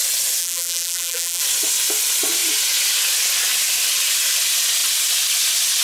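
Diced pork and bacon sizzling in hot clarified butter in a cast-iron Dutch oven as the meat is tipped in from a bowl and stirred with a wooden spatula: a steady frying hiss, with a few brief knocks about one and a half seconds in.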